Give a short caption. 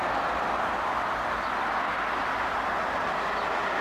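Steady, even rushing roar of a Pilatus PC-24 business jet's twin turbofans on the runway just after landing, with no distinct tones.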